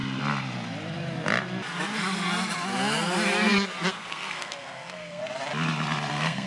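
Motocross bike engines revving hard, pitch rising and falling repeatedly with throttle and gear changes as the bikes ride past.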